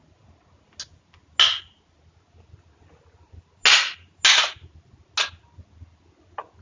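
About five sharp knocks or snaps, the two loudest about half a second apart in the middle, as a hand-held tool prods a small 12 V computer fan. The fan is not spinning: it is stalled or seized, and no motor or airflow noise is heard between the knocks.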